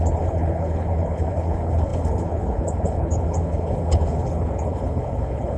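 Short, very high chip notes from chestnut-backed chickadees at a suet feeder, scattered and bunched about two and a half to three and a half seconds in, over a steady low background rumble.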